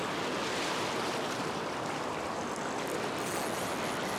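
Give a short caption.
Small surf waves breaking and washing over a shallow sandy beach: a steady rushing wash of water.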